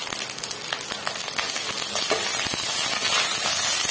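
Spices and chili powder sizzling in hot oil in a nonstick pan, stirred and scraped with a metal spatula; the sizzle grows a little louder about halfway through.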